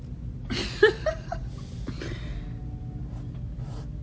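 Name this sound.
breath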